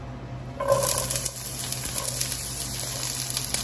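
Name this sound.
frying onions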